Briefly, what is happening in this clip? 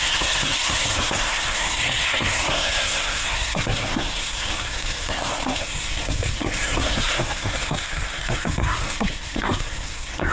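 A flat spatula stirring and scraping a thick mix of vegetables, black chickpeas and fried grated coconut in a hot nonstick pan, with a light sizzle: the freshly fried coconut and curry leaves being folded into the cooked vegetables for koottu curry.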